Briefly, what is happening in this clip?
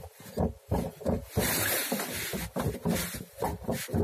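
Drum and pulley of an Indesit IWSC5085 washing machine being rocked back and forth by hand, knocking and rattling in quick, irregular strokes. The drum wobbles loosely on worn drum bearings.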